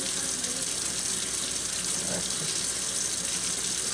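Kitchen faucet running steadily into the sink, an even rush of water.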